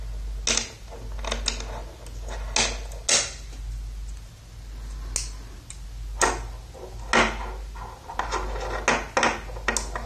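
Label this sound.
magnetic rods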